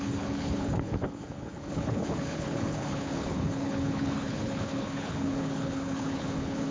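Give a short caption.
Claas Jaguar 950 forage harvester chopping maize, its engine and chopping gear running steadily under load.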